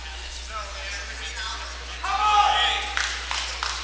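Indistinct voices echoing in a large gymnasium, with one voice calling out loudly for about a second midway, followed by a few sharp claps near the end.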